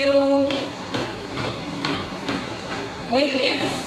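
A person's voice in short phrases near the start and again near the end. Under it are soft, regular thuds of footsteps on a treadmill belt, about two a second.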